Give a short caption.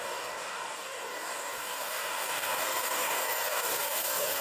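Turbine engine and rotors of a 1/5-scale Bell 412 radio-controlled model helicopter in flight.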